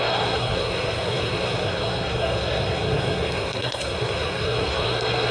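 Steady murmur of a ballpark crowd, broken about three and a half seconds in by a single sharp crack of a bat meeting a fastball and driving it hard on the ground.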